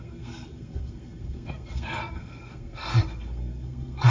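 A man's sharp, gasping breaths, several short ones in a row, the loudest a little after three seconds in.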